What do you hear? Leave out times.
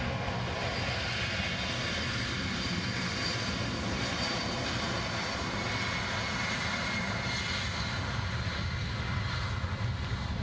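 Boeing 747 Classic's four jet engines at takeoff power as the jet passes and climbs away.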